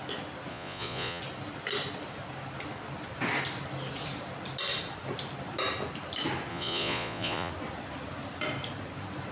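Spoons and forks clinking and scraping on ceramic plates and bowls during a meal: a dozen or so irregular light clinks, the sharpest about four and a half seconds in.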